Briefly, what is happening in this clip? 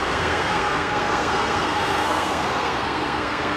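McDonnell Douglas MD-11F freighter taxiing on its three jet engines: a steady jet whine over a rumble.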